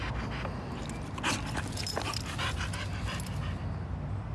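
Boxer dog panting fast with her tongue out, winded from chasing a ball. There is a brief sharp knock about one and a half seconds in.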